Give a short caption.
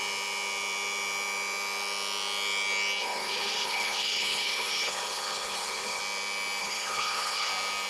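The spindle and face-milling cutter of a Rottler F65 CNC machine running steadily as it mills the deck surface of an aluminum LS1 V8 block. The sound is a continuous high machine whine made of several held tones.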